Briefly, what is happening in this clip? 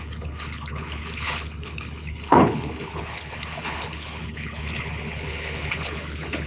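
Water splashing and sloshing as harvested tilapia are scooped out of a net cage with hand nets, over a steady low hum.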